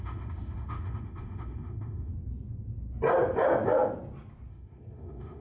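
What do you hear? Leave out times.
A German Shepherd panting steadily in quick, even breaths.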